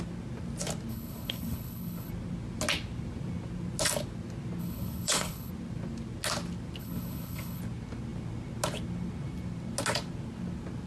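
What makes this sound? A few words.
slime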